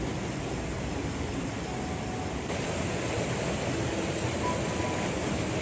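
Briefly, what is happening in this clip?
Rocky mountain stream rushing over boulders and through small rapids.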